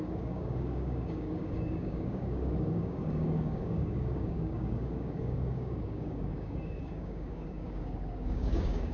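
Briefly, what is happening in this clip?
Nova Bus LFS city bus heard from inside the cabin while under way: a steady low engine and road rumble with a drivetrain whine whose pitch rises and falls as the bus speeds up and slows.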